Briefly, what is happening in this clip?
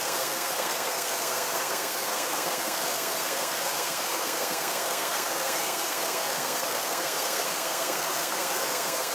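Mountain stream water rushing over rocks, a steady noise.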